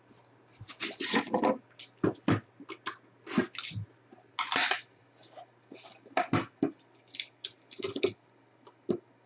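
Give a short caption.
Hands unwrapping and handling a sealed trading-card box.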